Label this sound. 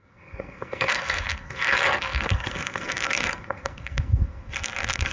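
plastic bag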